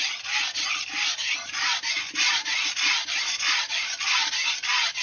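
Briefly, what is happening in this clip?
Chef knife blade stroked back and forth across a whetstone.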